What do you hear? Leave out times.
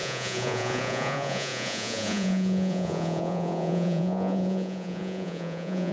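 Peugeot 206 RC rally car's four-cylinder engine being driven hard: revs dip and climb early on.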